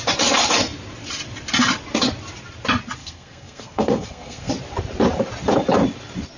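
Irregular metallic clanks and rattles of parts and tools knocking against a steel go-kart frame, coming in about half a dozen short clusters.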